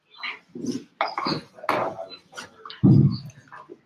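Indistinct room noise in short, broken bursts: scattered voices and small knocks, with a loud low thump about three seconds in.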